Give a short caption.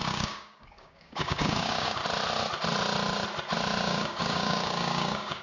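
Airsoft rifles firing in long full-auto bursts, a rapid mechanical rattle.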